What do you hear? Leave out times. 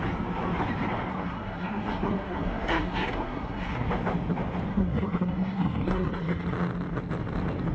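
Osaka Metro 31 series subway train running on the line.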